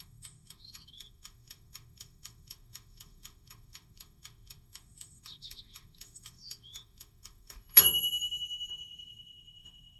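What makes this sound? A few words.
kitchen timer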